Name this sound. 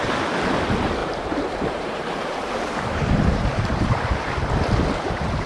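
ocean waves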